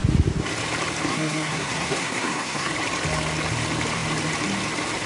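Small mountain stream trickling and splashing over rocks into a shallow pool: a steady hiss of running water that starts abruptly about half a second in. Before that comes a low, uneven rumbling.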